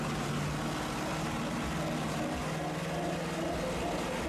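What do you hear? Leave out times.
A lifted pickup truck's engine held at high revs under heavy load while pulling in a truck tug-of-war.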